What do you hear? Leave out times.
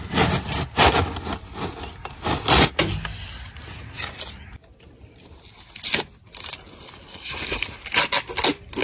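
Paper and blue painter's tape being peeled and torn off a fiberglass hull patch: irregular crinkling and ripping.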